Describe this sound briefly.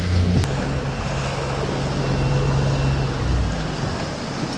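Boat engine running under way, with wind on the microphone and water noise.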